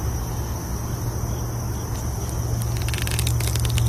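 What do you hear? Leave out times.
Insects trilling steadily at a high, even pitch, cricket-like, with a low background rumble.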